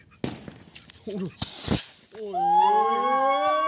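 A Diwali firework lit on the ground goes off: a sharp crack, then about two seconds in a short, loud burst of hissing noise. It is followed by a long, drawn-out shout from a person that slowly rises in pitch.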